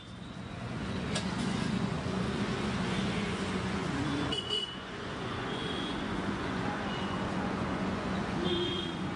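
Steady road traffic noise from passing vehicles, with a short horn toot near the end.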